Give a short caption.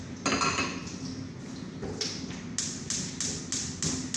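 Kitchen dishes and utensils clattering.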